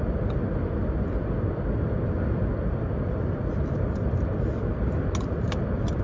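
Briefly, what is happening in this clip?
Steady low rumble of road and engine noise inside a moving car's cabin, with a few faint clicks.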